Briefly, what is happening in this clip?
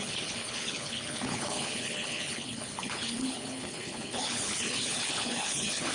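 Peeled boiled eggs frying in hot oil with turmeric in a wok-style pan.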